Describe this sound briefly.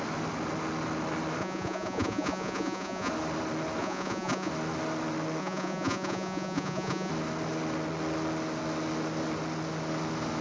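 Single-engine light aircraft's piston engine heard from inside the cockpit with airflow noise.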